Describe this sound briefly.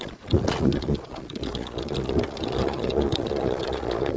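Footsteps on grass and clothing rubbing against a body-worn phone microphone while walking: an uneven run of soft, low knocks and brushing.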